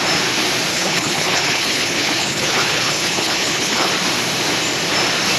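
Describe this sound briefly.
Sheet-fed offset press printing tinplate sheets, running steadily: a dense, even mechanical noise with faint repeated knocks.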